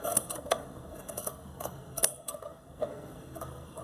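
Large metal tailoring shears cutting through cloth: a run of crisp, irregular metallic snips, one of them louder a little past halfway.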